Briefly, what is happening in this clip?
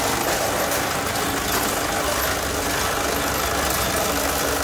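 Electric deep-throat sheet-metal cutting machine running with a steady mechanical drone as its blade trims the edge of a pressed steel motorcycle seat base.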